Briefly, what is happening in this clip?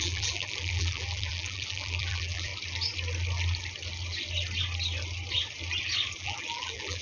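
Spice-coated fish pieces deep-frying in a pan of hot oil: a steady sizzle with scattered crackles and pops. A low hum runs underneath.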